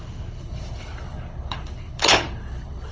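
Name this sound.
angle grinder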